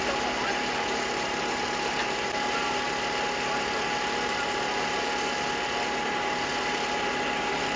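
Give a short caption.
An engine running steadily without change, with a constant high-pitched whine over its drone.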